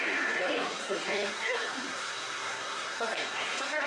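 Newborn baby crying in wails, loud at first, weaker in the middle and rising again near the end.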